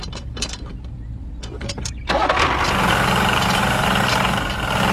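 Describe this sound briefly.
Heavy diesel engine sound running steadily, dubbed over a toy tractor.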